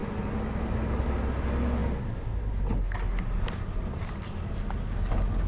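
Bus heard from inside the cabin: the engine runs with a steady hum whose tone drops away about two seconds in. After that a low rumble goes on, with scattered rattles and knocks from the bodywork on a rough dirt road.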